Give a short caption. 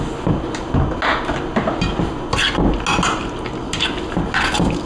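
Metal spoon clinking and scraping against a stainless steel mixing bowl while a thick salmon and mushroom-soup mixture is stirred.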